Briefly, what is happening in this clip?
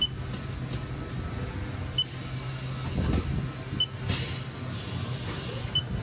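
Steady low hum of a powered-up Haas TL2 CNC lathe.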